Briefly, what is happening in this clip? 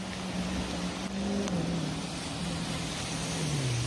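Rushing floodwater of a storm-swollen creek.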